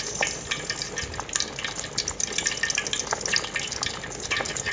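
Chicken pieces in a cream and yogurt sauce bubbling over a high flame, with many small pops as the water cooks off.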